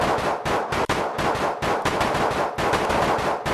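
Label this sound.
gunfire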